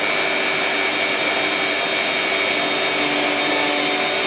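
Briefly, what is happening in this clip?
Table-mounted router running steadily at a low speed setting with a large 3/4-inch roundover bit, an even whine and rush as a wooden blank is fed past the bit to round it into a dowel.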